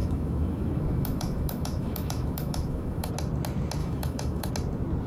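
Dell Premier Rechargeable Mouse MS900's left button clicked repeatedly. One click at the start, then a quick run of clicks, about five a second, from just over a second in until nearly five seconds.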